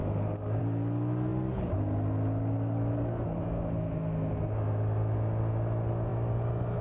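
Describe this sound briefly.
Yamaha XSR700's 689 cc parallel-twin engine and exhaust under way, its revs climbing and dropping several times as the bike accelerates and slows. The sound is picked up from the rider's back pocket, so it is muffled.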